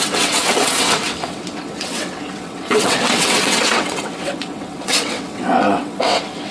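Hands rummaging through polystyrene packing peanuts in a cardboard box: two spells of rustling and clattering, the first near the start and the second, the loudest, about two and a half seconds in, with a few shorter rustles after.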